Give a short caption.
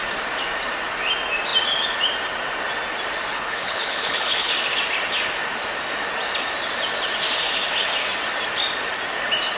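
Several small songbirds singing faintly on and off in a woodland, short high chirps and warbled phrases overlapping, busier in a couple of stretches, over a soft steady hiss of background.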